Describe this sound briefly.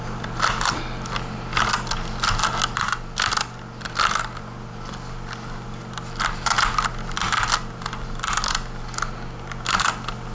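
Fast typing on a Redragon Kumara K552 mechanical keyboard with lubed Outemu Red linear switches.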